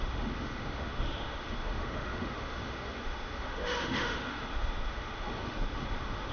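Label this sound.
traffic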